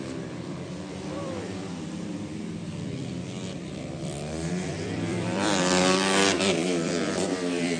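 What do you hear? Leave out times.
Small racing motorcycles' engines revving up and falling back over and over as they brake and accelerate around tight corners.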